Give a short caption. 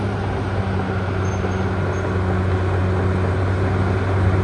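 Caterpillar D6R XL bulldozer's diesel engine running under load while the machine pushes soil.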